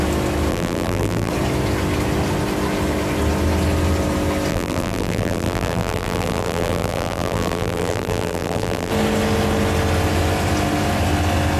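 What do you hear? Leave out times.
Aquarium pumps and aeration running: a steady mechanical hum with the noise of bubbling water from the tanks.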